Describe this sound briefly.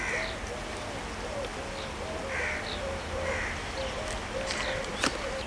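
Birds calling.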